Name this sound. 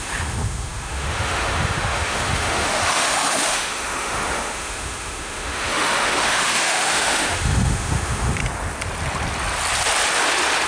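waves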